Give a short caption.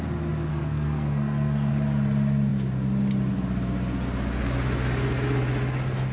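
A petrol engine running.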